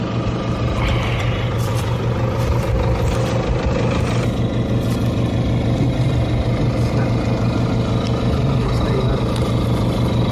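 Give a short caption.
A vehicle running steadily while driving, with an even, low engine drone.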